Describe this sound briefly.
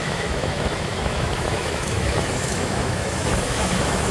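Motorbike riding at a steady speed: engine and road noise with wind buffeting the microphone in an uneven low rumble.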